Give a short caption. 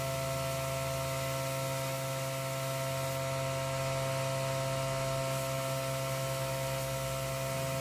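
Air-fed gravity-cup spray gun hissing steadily as it sprays primer, over a constant machine hum with steady tones, typical of an air compressor running.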